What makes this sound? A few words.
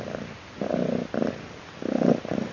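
cat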